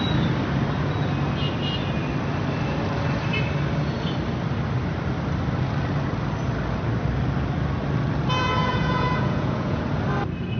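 Busy road traffic running steadily, with a few short horn toots and one longer horn blast about eight seconds in.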